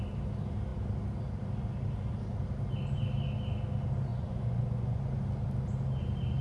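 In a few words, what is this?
bird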